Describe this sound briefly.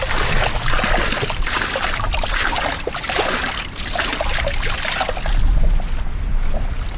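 Water running from a stone spring into metal bowls, pouring and splashing irregularly as food is rinsed by hand.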